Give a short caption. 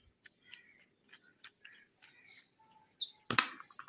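Small sharp clicks and taps of a precision screwdriver working the tiny screws out of a smartphone's inner frame, with soft scraping between them.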